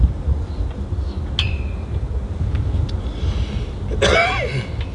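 Wind rumbling on the microphone, with one short cough from someone in the crowd about four seconds in.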